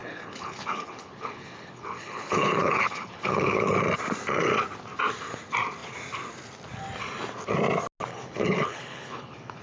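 Dog growling in several loud bursts while gripping and tugging on a rope.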